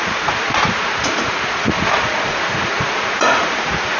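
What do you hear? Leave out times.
A metal spoon clinking and scraping against a small ceramic bowl as a liquid is stirred: irregular sharp clicks.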